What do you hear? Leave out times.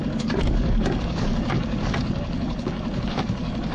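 Small outboard motor idling steadily.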